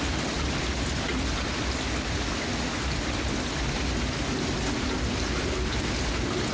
Soundscapes > Nature
RAIN-Samsung Galaxy Smartphone, MCU Light Nicholas Judy TDC
Light rain. Some birdsong.
nature, light, Phone-recording, rain